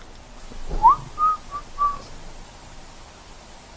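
A faint, short whistled phrase about a second in: a quick upward slide, then three short notes at the same pitch. The rest is near silence.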